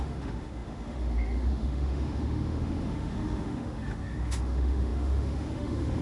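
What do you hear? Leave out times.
Cab noise of a tractor-trailer under way at road speed: a steady low engine drone and road rumble, with a few light clicks and rattles.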